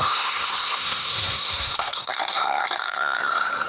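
A Beyblade launcher fires about a third of half a second in with a sudden whir and a quick rising tone. The released top then spins on a ceramic plate, a steady high whirring hiss, with a thin high hum settling in about halfway through.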